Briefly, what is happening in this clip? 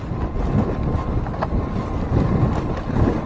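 Mountain bike riding a dirt singletrack: wind buffeting the microphone, with tyres crunching over dirt and stones and the bike rattling over bumps.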